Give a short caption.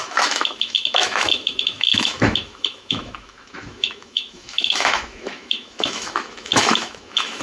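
Handheld radiation dosimeter chirping with quick, irregular clicks, each one a detected particle, that come in dense runs. Footsteps crunch over rubble and debris in between.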